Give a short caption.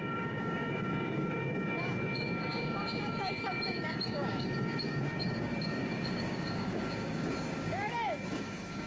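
Grade-crossing bell ringing steadily while an MBTA commuter rail train sounds its horn.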